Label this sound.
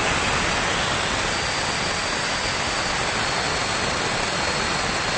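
angle grinder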